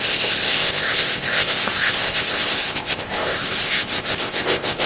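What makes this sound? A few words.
scouring pad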